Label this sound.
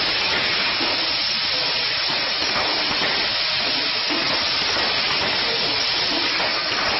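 hiss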